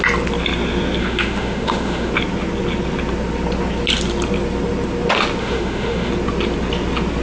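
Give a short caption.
Close-up mouth sounds of a person eating poutine: soft chewing of gravy-covered fries with scattered wet clicks and smacks.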